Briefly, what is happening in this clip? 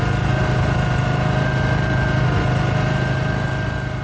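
Heavy construction machine's engine running steadily with an even hum.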